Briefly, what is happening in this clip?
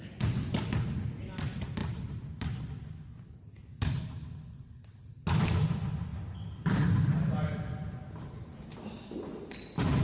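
Volleyball being hit and bouncing on a hardwood gym floor: about half a dozen sharp thumps spread through the rally, each ringing out in the echo of a large hall, among players' voices.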